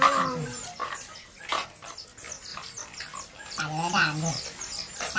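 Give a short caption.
Children's and adults' voices talking and calling in short, quiet stretches.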